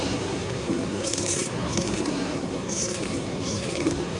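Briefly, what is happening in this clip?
Straight razor scraping through short beard stubble on the cheek in several short strokes, each a brief crisp rasp, over a faint steady hum.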